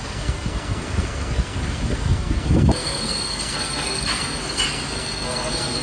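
Wind buffeting the microphone in gusty low rumbles for about three seconds, then an abrupt change to a quieter steady indoor background with a thin high electrical whine and a low hum.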